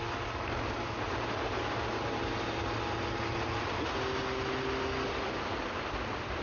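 Suzuki Bandit 1200S's inline-four engine running at a steady cruise, under a constant rush of wind and wet-road tyre noise.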